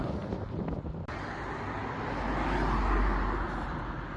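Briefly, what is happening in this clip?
Performance cars accelerating hard past one after another.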